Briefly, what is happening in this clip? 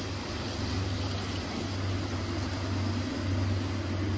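Outboard-motor fishing boats passing at speed, their engines running over the rush of spray and surf, with a steady low rumble throughout.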